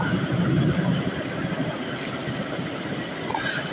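Glass pot lid set down over a pan of eggplant slices cooking on low heat, a soft clink at the start followed by faint low noise and another small click near the end.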